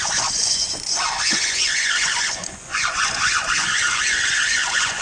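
Spinning reel being cranked to retrieve a lure, a steady whir that stops briefly about halfway through and then goes on.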